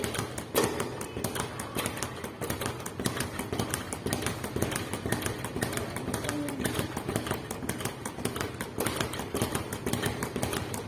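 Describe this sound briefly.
Leather speed bag being punched continuously, knocking against its rebound board in a fast, steady rattle of knocks.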